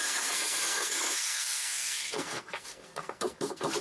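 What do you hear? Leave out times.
Sliding mitre saw cutting an oak board.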